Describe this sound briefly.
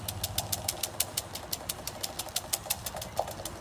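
Flamenco zapateado footwork.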